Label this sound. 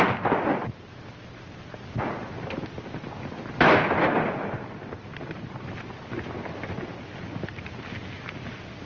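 gunshot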